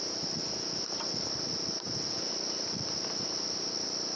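Steady high-pitched chorus of crickets chirping at night, with one sharp click about two seconds in.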